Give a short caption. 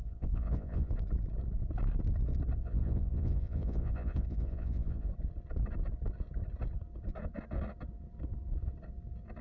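Low rumble and jolting knocks picked up by a camera mounted on a moving wheelchair, with wind buffeting the microphone and a thin steady whine throughout.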